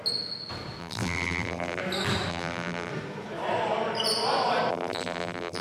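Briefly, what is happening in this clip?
Basketball game on a hardwood gym floor: sneakers squeak in many short, sharp bursts and the ball strikes the floor with a few hard knocks, over players' voices calling out, all echoing in a large gym.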